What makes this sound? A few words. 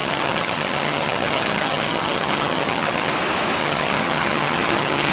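river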